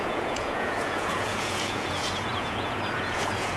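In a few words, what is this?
ambience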